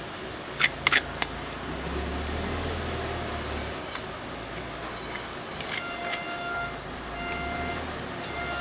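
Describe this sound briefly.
Hoof knife paring a horse's hoof, its blade scraping and cutting the sole horn with a few sharp clicks, over a steady background rumble.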